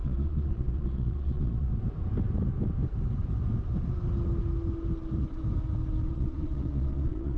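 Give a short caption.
Wind buffeting the action camera's microphone while riding a bicycle, a loud rumble, with a hum that comes and goes and drifts slightly up and down in pitch.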